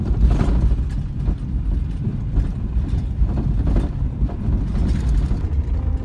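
Subaru driving on a gravel road, heard from inside the cabin: a loud, steady low road and engine rumble with scattered knocks and rattles from the gravel.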